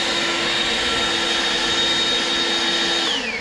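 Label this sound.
leaf blower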